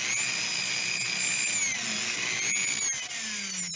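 A Dremel 4000's small high-speed brushed motor running with its case open, the carbon brushes held against the commutator by hand to make it run: a steady high whine with a few sharp clicks. The pitch dips briefly about halfway, and the motor starts to spin down near the end. The motor had been running rough and quitting because a brush stuck in its guide and was not making good contact.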